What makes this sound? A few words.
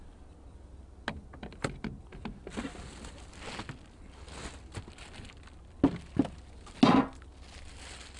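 shotgun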